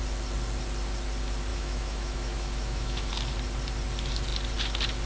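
Constant loud background hum and hiss with several steady tones, and a few faint scratchy crackles in the second half.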